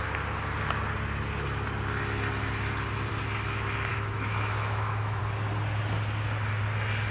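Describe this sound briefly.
A steady low motor-like drone, with grass rustling and swishing as a bamboo fish trap is worked free of tall wet grass and hauled upright.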